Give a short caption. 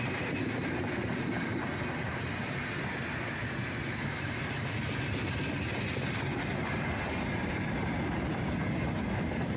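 Freight train of open gondola wagons rolling past close by: a steady rumble of wheels on rail with clickety-clack over the joints, and a faint high wheel squeal held above it.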